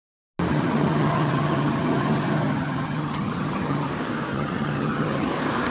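Road traffic at a street junction: a vehicle engine's steady hum that fades out about two and a half seconds in, leaving a general traffic haze. Low buffeting thumps come in near the end.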